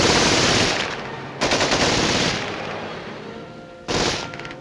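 Bursts of machine-gun fire: two rapid bursts of about a second each, then a shorter burst about four seconds in.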